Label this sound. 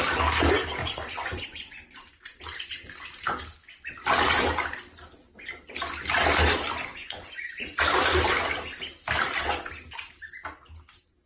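water splashing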